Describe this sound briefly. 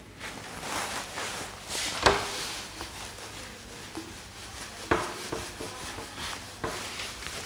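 A hand rubbing across a whiteboard, wiping off marker writing, with a few sharp knocks in between.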